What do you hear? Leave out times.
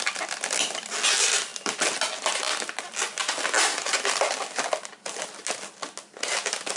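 Latex twisting balloons rubbing and squeaking as they are twisted and pressed together by hand, in bursts of scratchy handling noise with quieter pauses.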